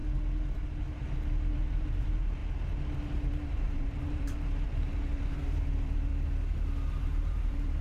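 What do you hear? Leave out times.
Mahindra Thar on the move, heard from inside its rear compartment: steady engine drone with a constant hum, along with road and wind noise.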